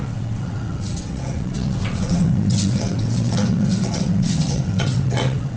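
Light bulbs being unscrewed from a ceiling light fixture's sockets: scattered faint clinks and scrapes of glass and metal, about one a second, over a steady low hum.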